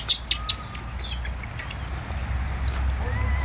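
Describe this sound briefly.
Birds calling throughout.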